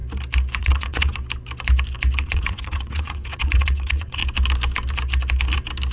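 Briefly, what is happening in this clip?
Fast, continuous typing on a computer keyboard, a dense run of key clicks.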